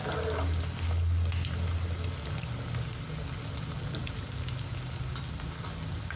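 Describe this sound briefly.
Breaded chicken shami kababs shallow-frying in hot oil in a nonstick pan, sizzling and crackling steadily. Metal tongs click against the pan a few times as the patties are turned.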